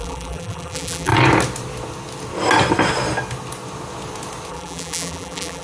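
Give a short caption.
Kitchen knife cutting a tomato on a plastic cutting board: scattered light taps and knocks of the blade on the board, with a few louder clatters as slices go into a ceramic plate.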